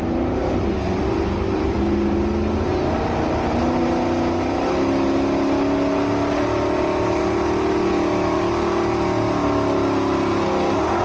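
A 1970s Ford F-series pickup's engine at full throttle, pulling a weight-transfer sled. The engine note stays loud, its pitch stepping up and down a few times through the pull, then cuts off sharply near the end as the truck comes to a stop.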